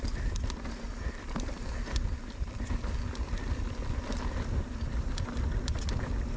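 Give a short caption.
Mountain bike running fast down a rough trail: wind buffets the microphone as a steady rumble, over constant rattling and clatter from the bike.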